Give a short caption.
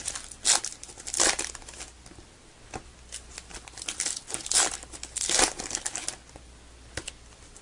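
Foil wrappers of 2022 Topps Fire trading card packs being torn open and crinkled by hand.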